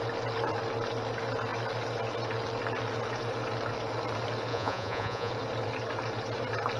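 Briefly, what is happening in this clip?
Chicken back pieces deep-frying in hot oil in a stainless steel pan: a steady sizzle with fine crackling, over a faint steady hum.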